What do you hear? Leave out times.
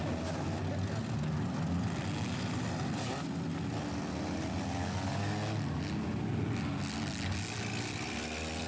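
Several four-cylinder demolition derby cars running and revving at once, their engine notes rising and falling over one another, with the occasional crunch of cars ramming each other.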